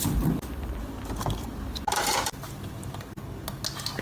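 Handling noises: scattered light clicks and knocks as a refrigerator door is opened and a plastic ketchup pouch is taken out, with a short louder clatter about two seconds in.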